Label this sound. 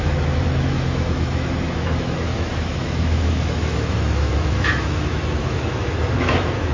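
excavator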